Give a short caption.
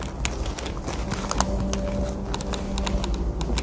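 Scattered light clicks and taps at an irregular pace, over a low steady room hum.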